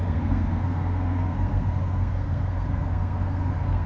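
Steady low background hum with a faint high steady tone above it, even throughout with no clicks or changes.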